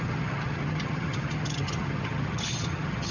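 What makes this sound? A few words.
ratchet wrench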